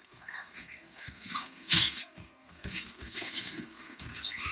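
Two dogs play-fighting, a boxer and a boxer–pit bull mix: irregular short dog vocal sounds mixed with scuffling on bedding. One louder burst comes about two seconds in.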